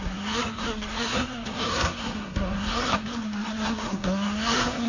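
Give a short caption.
Drift car engine revving hard.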